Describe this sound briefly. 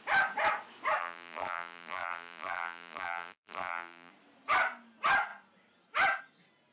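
Jack Russell terrier puppy barking at a vacuum cleaner.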